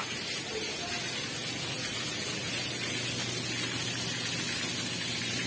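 Water from a submersible pump's discharge pipe gushing and spraying onto concrete, as a steady rushing hiss over a faint low hum while the pump is test-run.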